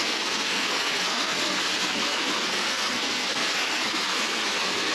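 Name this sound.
running water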